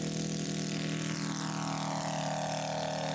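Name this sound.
model aircraft engine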